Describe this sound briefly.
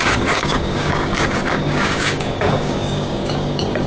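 Kitchen handling sounds: repeated short knocks and clinks of a metal baking tray and a ceramic plate as fresh-baked pies are lifted from the tray onto the plate, over a steady hum.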